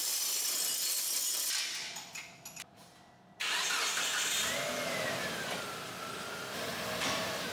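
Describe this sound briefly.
A steel roller shutter door rattling steadily as it is chained open by hand.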